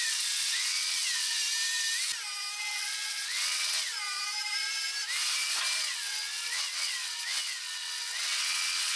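An angle grinder with an abrasive disc grinds paint off steel square tubing down to bare metal, clearing spots for welds. Its high motor whine sags in pitch each time the disc is pressed onto the metal and rises again as the pressure eases, about once a second. It grows quieter a little past two seconds in.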